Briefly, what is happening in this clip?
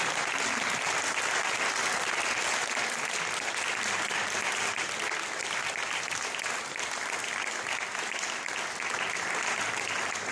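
Audience applauding.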